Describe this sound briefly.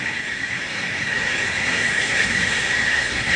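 Riding noise from a bicycle-mounted camera.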